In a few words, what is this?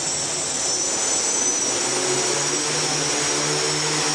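multirotor drone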